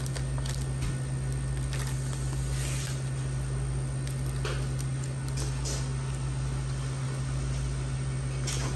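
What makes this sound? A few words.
machine hum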